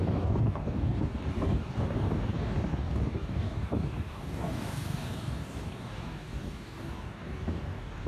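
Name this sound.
wind noise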